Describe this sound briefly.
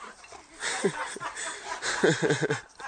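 A dog making short vocal calls that slide in pitch.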